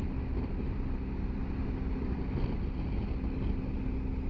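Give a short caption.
Motorcycle engine running at a steady cruising speed, an even drone over wind and road rush.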